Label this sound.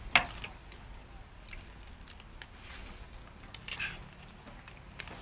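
spoon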